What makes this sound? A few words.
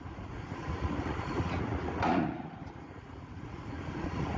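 pile hammer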